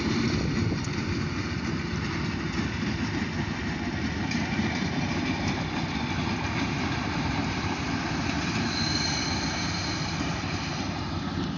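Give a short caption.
Diesel locomotive running light along the track at low speed.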